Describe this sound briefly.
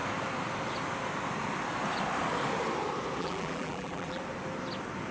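Airbus A320-214 on final approach passing low overhead, its CFM56 turbofans running with a steady jet roar and high whine.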